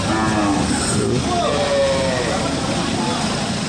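Cattle mooing: a drawn-out call that falls slightly in pitch, with voices in the background.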